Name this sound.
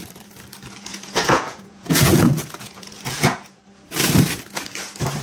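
handling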